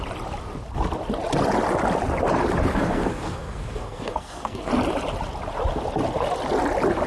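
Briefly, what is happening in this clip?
Canoe paddle swishing and splashing through the water in several separate strokes, a reverse sweep and a cross forward sweep that spin the canoe in place.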